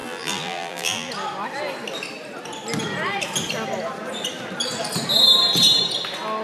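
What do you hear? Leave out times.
Basketball game in a gym hall.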